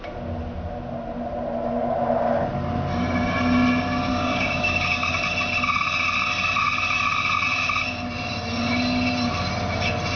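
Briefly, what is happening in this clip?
A series of sharp wooden knocks as boards are handled and set down on a wooden workbench.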